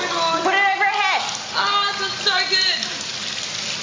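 Water poured from a plastic jug splashing over a person's bare back, a steady patter throughout. High-pitched voices cry out over it, one call falling in pitch about a second in.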